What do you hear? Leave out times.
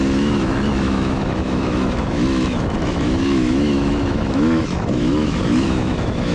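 Dirt bike engine running as the bike is ridden off-road, its pitch rising and falling constantly with the throttle.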